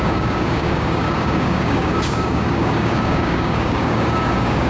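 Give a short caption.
Fire trucks' diesel engines running with a steady low drone.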